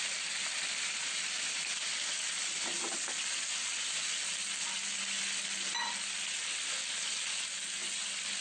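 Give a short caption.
Pangas fish pieces shallow-frying in hot oil in a non-stick pan, a steady sizzle.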